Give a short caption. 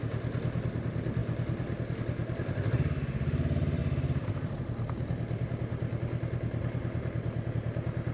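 Honda CB500X parallel-twin motorcycle engine running steadily while being ridden.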